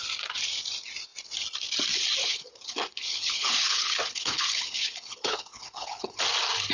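Apple-tree leaves and twigs rustling in irregular swells, with sharp clicks and snaps, as a branch is handled and apples are picked by hand.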